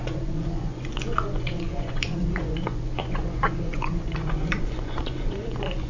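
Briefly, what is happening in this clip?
Close-miked biting and chewing of a chocolate-coated ice cream bar, with scattered crunches and sharp mouth clicks throughout, over a low steady hum.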